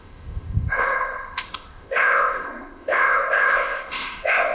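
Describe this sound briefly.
A dog barking repeatedly, in short irregular runs of loud barks.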